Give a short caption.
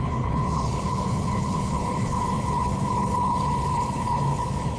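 Kawasaki C151 MRT train running at speed, heard from inside the carriage: a steady rumble of wheels on rail with a high whine that slowly sinks a little in pitch.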